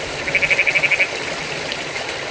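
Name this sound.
frog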